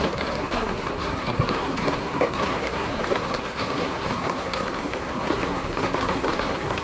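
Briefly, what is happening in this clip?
Steady thunderstorm rain falling.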